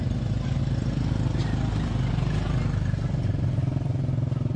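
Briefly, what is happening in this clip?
A small engine running steadily and close by, with an even firing beat and no change in speed.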